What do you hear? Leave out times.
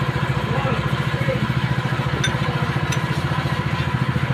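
A vehicle engine running steadily at idle.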